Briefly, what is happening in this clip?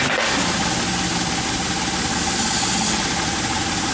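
An engine idling steadily.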